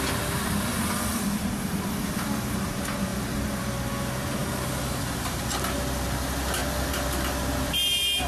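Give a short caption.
Caterpillar 312B hydraulic excavator's diesel engine running steadily under load while it digs and swings soil into a dump truck.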